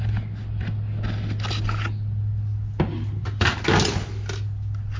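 Light clicks, taps and rustles of handling on a workbench, with a louder clatter of knocks a little before the middle, over a steady low electrical hum.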